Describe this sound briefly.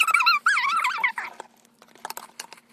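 Sped-up speech.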